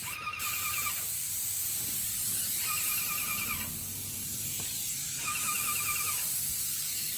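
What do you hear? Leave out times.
Airless paint sprayer hissing as paint is sprayed onto barn siding. First come long steady passes.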